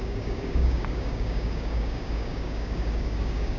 Sound effects > Other mechanisms, engines, machines
20250515 1633 laptop noise phone microphone
atmophere, recording, field